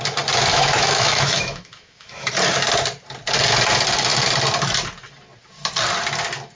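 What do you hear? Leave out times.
Brother KH-230 chunky knitting machine.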